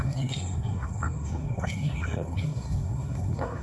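A flock of domestic ducks giving scattered short quacks and calls, over a low steady hum.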